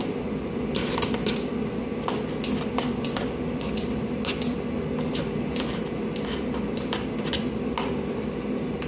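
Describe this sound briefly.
Kitchen scissors snipping through bihon rice noodles held in a plastic colander: a long run of irregular, crisp snips, over a steady low hum.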